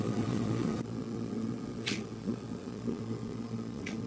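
A sharp click about two seconds in and another near the end, over a steady low hum: plastic turn-signal wiring-harness connectors being handled and pushed together.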